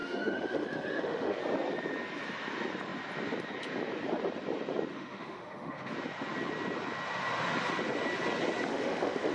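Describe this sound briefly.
Airbus A321 jet engines spooling up.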